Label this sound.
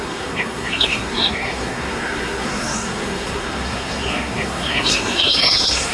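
bird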